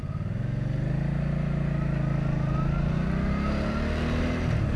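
Motorcycle engine pulling away from a standstill and accelerating, its pitch and loudness rising over several seconds, then dropping about four and a half seconds in. Wind rushes on the helmet microphone, which has its visor open and no furry windscreen.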